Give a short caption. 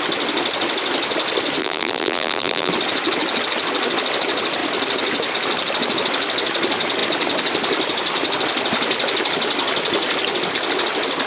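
A walang kecek katydid (bush cricket) singing: one steady, rapid, unbroken buzzing trill.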